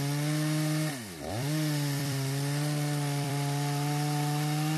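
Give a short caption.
Two-stroke petrol chainsaw making a felling cut through the base of a large eucalyptus trunk. It idles briefly.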